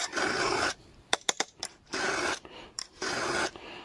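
Round chainsaw file rasping across the cutter teeth of a saw chain: three strokes, the first the longest, with a few light metal clicks between the first two strokes.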